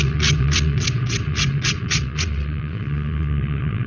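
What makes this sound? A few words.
sanding stick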